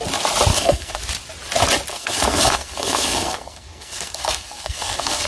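A hand-held berry-picking scoop combing through bilberry bushes, leaves and twigs rustling in repeated uneven swishes with small clicks.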